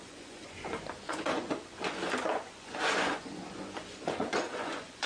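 Hard plastic clicking, knocking and scraping as a Cybex Cloud Z infant car seat is lifted off its ISOFIX base and the base is handled and turned around. There are several sharp knocks, the loudest about one and a half seconds in and again near the end, among rustling.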